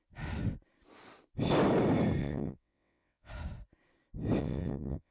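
A man breathing hard with effort during a floor core exercise: about five forceful, noisy exhales, the longest and loudest one about two seconds in.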